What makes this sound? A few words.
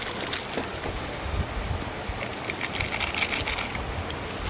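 stream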